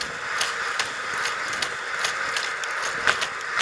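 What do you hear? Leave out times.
A small rail trolley running along the old track: steady running noise from its wheels on the rails, with many light clicks and rattles throughout.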